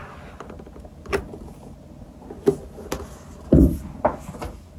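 Hands handling a Hobonichi Techo Cousin planner: a few soft, scattered taps and clicks of the book's cover and pages, with a dull thump about three-quarters of the way in as the planner is set down on the table.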